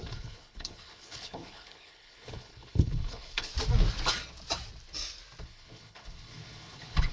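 Irregular thuds and scuffling of people wrestling, with sharp knocks in between; the heaviest thumps come about three to four seconds in and again at the very end.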